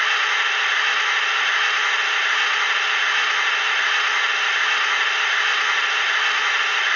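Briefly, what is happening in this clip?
ESU LokSound V3.5 decoder playing a recording of a modernised LE 6650 electric locomotive with IGBT converter controls: a steady whirring hiss with faint steady tones in it, played through the model's small speaker.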